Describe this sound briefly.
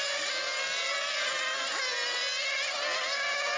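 Several 1/8-scale 4x4 nitro RC race cars' small two-stroke glow engines whining at high revs together. Their pitches keep rising and falling as the cars accelerate and lift off through the corners.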